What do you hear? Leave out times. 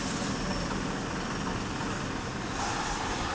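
GWR 4-6-0 steam locomotive hauling a train of coaches past, a steady loud running noise with the clickety-clack of wheels over the rail joints.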